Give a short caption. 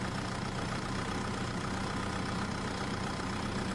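Miniature DIY two-wheel tractor running steadily as it ploughs, a constant engine-like drone with a low hum that does not change pitch or loudness.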